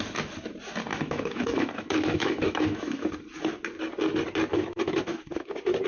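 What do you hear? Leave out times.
Snap-off utility knife sawing through a thin plastic soda bottle in many quick strokes, the plastic crackling and crinkling as it is cut and gripped.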